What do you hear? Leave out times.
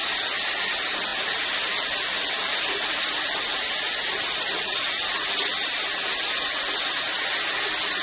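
Shower running.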